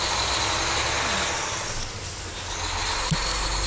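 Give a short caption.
Steady low engine and road rumble inside a Volvo 730 semi truck's cab as it moves slowly onto a road.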